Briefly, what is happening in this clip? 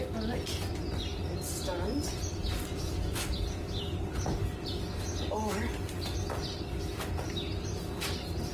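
Garden ambience: birds chirping over a steady low background hum, with scattered short clicks and light knocks.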